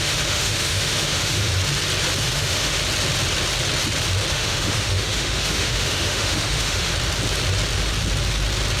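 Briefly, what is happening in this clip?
Heavy rain drumming on a car's windshield and roof, heard from inside the cabin, a steady dense hiss. A steady low rumble of the moving car sits underneath.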